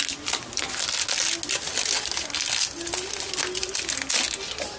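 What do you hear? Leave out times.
Packaging crinkling and rustling as it is handled and pulled apart, with many sharp little crackles and clicks.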